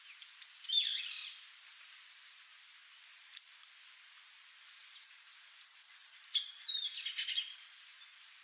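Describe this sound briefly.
Songbirds chirping.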